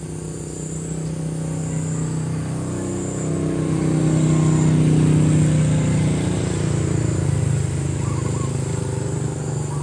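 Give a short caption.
Outdoor ambience.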